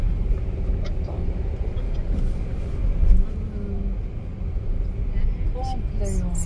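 Inside a moving Fiat Egea Cross 1.6 Multijet diesel, a steady low rumble of engine and road noise, with faint voices under it.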